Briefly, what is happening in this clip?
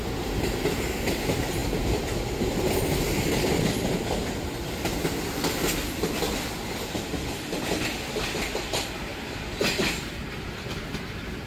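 B train of R68-series subway cars rolling past with a heavy low rumble and wheel clatter over the rails.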